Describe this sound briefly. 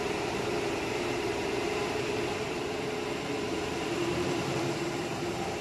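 1965 Mercury M100's freshly rebuilt 300 cubic-inch straight-six running.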